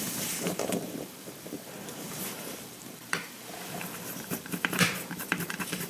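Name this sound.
screwdriver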